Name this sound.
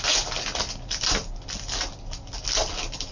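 pack wrapper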